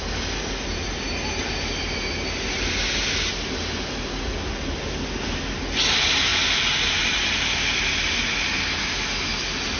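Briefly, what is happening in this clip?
LMS Royal Scot class 4-6-0 steam locomotive standing and letting off steam over a steady low rumble.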